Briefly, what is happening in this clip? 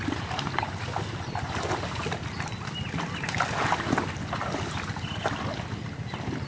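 Shallow pond water splashing and trickling irregularly as a man wades and works a net trap with his hands, over a steady low hum.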